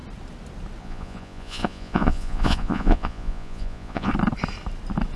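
A climber's hands and sleeves scraping and tapping against rough rock as he moves up a crack, a run of irregular short scrapes and knocks starting about one and a half seconds in, with wind rumbling on the microphone.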